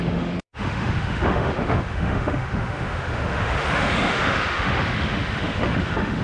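Wind buffeting the microphone while riding a road bike at speed: a gusty, rumbling roar. The sound cuts out abruptly for a split second just under half a second in.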